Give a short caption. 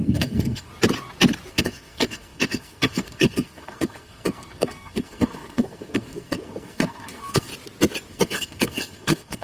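Small spade blades on bamboo handles stabbing and chopping into dry, hard earth as holes are dug by hand.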